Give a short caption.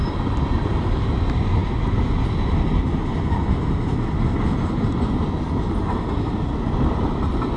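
Canadian National freight train rolling steadily through a grade crossing: a continuous rumble of railcars on the rails, with a faint steady high tone above it.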